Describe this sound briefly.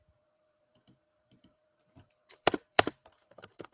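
Typing on a computer keyboard.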